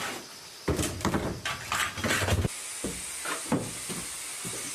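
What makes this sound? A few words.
air hose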